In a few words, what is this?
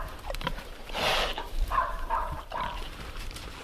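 pig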